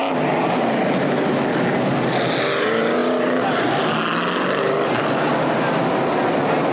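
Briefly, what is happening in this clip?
Several street stock race cars' engines running hard in a pack, the engine notes rising and falling in pitch as the cars pass by.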